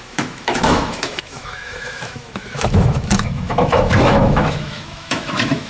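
Vintage Opel's door and bonnet latch being worked to pop the hood: a run of clicks and clunks, with heavy thuds about two and a half and three and a half seconds in.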